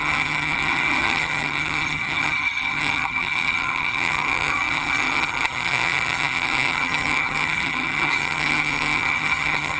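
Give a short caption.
Off-road race truck engine at racing speed, heard onboard, its pitch rising and falling with throttle and gear changes.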